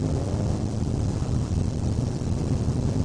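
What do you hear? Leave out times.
Vehicle engine running with a heavy low rumble, its pitch rising and falling in a few slow sweeps.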